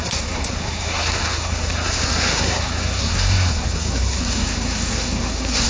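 Ford Bronco Sport SUV's engine running low and steady as it crawls over a rutted dirt trail, swelling briefly about halfway through, with a few faint clicks.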